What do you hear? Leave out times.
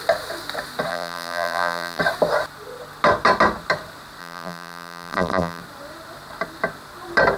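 Chopped garlic sizzling softly in a little oil while a wooden spatula stirs and scrapes it around a non-stick wok.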